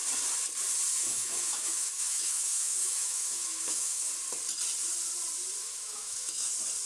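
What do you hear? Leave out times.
Chopped onions, ginger-garlic paste and fresh tomatoes sizzling in hot oil in a large metal pot while a metal ladle stirs them, scraping and clicking against the pot.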